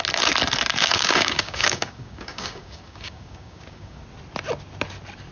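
Upper Deck hockey card pack wrapper being torn open and crinkling for about two seconds, then a few faint soft brushes of the cards being slid out and handled.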